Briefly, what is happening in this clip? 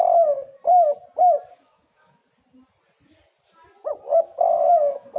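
Spotted dove (tekukur) cooing.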